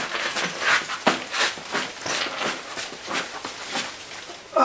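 Large Monstera leaves rustling and brushing as a heavy terracotta pot is lifted and carried, with footsteps on patio tiles, in a run of short, uneven rustles.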